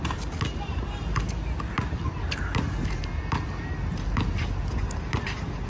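A basketball being dribbled on an outdoor hard court: a sharp bounce about every three-quarters of a second, eight in all.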